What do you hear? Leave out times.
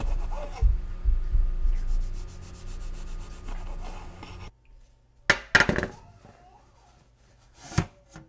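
Soft rubbing and handling sounds with occasional light knocks and thumps over a steady hum.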